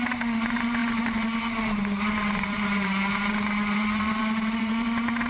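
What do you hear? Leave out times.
Racing kart engine running hard on a lap, recorded up close from a camera on the kart.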